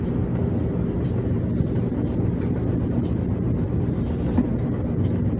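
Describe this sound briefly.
Steady running hum of a Cuisinart DCC-450BK drip coffee maker mid-brew, with faint scattered clicks, drawing about 537 watts from a portable power station.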